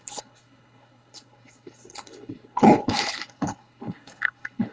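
Hands handling cards and packaging on a tabletop: scattered small clicks and rustles, with one sudden loud knock and a short crinkling rustle about three seconds in.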